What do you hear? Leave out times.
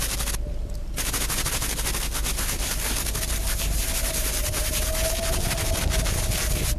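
Toothbrush bristles scrubbing the wet metal frame of an old derringer.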